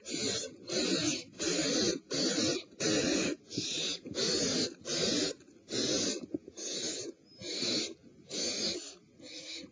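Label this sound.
owlet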